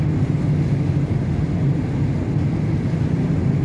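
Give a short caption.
Steady low engine rumble heard from aboard a moving boat, with wind and water noise over it.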